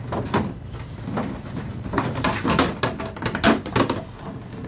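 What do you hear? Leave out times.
Hand tools clicking and clinking against metal parts at a scooter's front wheel and fork, in irregular runs of small taps with a few sharper knocks. A low steady hum sits underneath.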